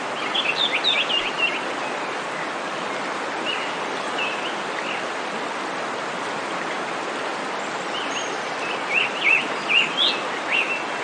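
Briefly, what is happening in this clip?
Small birds chirping in quick runs of short high notes, busiest in several bouts, over a steady background hiss.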